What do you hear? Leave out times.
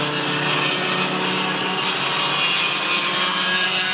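Several cadet racing go-kart engines buzzing at high revs as the karts lap the circuit.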